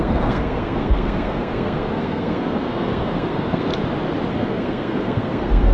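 Steady rush of a river flowing, with a low thump about half a second in and a short low rumble near the end.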